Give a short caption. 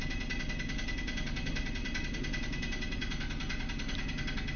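ER2 electric multiple unit running along the line, heard from on board: a steady low rumble of the running gear with a constant high tone and several lower steady tones over it.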